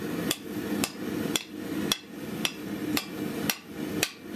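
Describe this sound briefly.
Hand hammer striking a red-hot steel habaki on an anvil during forging.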